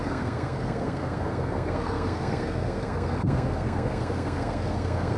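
Steady low hum of a motor boat on the river, with a single short thump a little past the middle.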